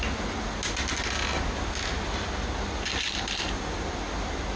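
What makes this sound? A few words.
plastic pieces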